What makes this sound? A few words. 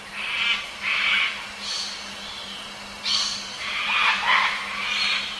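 bird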